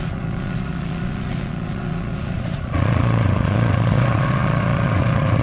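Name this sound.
engine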